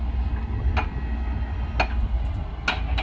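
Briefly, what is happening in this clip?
Heavy dump truck's diesel engine running with a low rumble as it raises its loaded bed to tip out soil.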